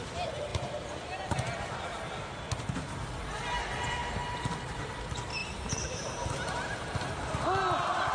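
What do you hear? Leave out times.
Volleyball rally: sharp slaps of hands and forearms on the ball through serves, passes, sets and hits, with short squeaks of shoes on the court floor between them.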